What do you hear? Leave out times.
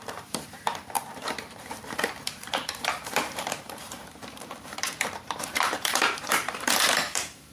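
Black plastic toy train track sections clicking and rattling against a thin moulded plastic packaging tray as they are pressed into its slots, with the tray crinkling.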